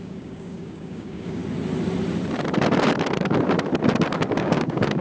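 Twin Cadillac V8 engines of a wooden Riva runabout running with a steady hum, then from about one and a half seconds in, loud wind buffeting on the microphone and rushing water take over as the boat gathers speed.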